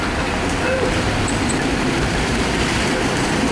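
Tatra T3 tram passing close over curved track and points: a steady noise of steel wheels on rails and running gear.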